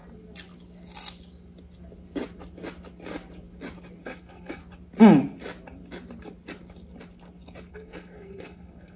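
Close-up crunching and chewing of raw yellow bell pepper, a string of short irregular crunches. About five seconds in, a brief loud voice sound falling in pitch.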